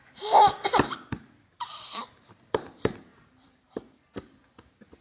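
Baby laughing in short bursts, then a run of sharp taps of small hands on a wooden tabletop.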